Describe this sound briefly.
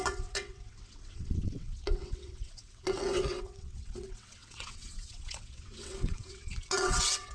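Water splashing and sloshing, with many irregular clinks and knocks of kitchenware, some of them ringing briefly.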